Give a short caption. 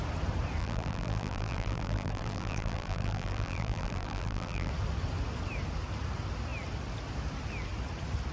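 Shallow river water running steadily over stones, under a low rumble.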